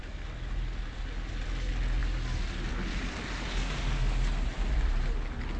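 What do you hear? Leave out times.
Wind buffeting the microphone: an uneven low rumble.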